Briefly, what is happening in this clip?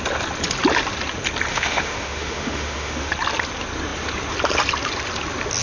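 Water trickling and lapping around a fishing kayak, broken by several short splashes as a hooked fish is reeled in toward the boat.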